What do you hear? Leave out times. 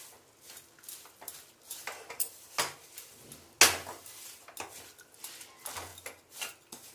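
Wooden spatula stirring a thick dry-fruit and sugar-syrup mixture in a stainless steel kadhai, with irregular knocks and scrapes of the spatula against the pan.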